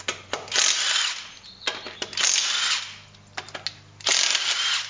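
Cordless impact wrench hammering wheel bolts loose on a VW MK4 Jetta, in three short bursts a couple of seconds apart, with light clicks of the socket between them.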